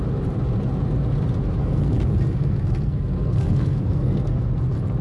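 A Chevrolet Beat's engine and its tyres on wet asphalt, heard from inside the cabin while driving at a steady pace: a constant low drone with tyre hiss over it.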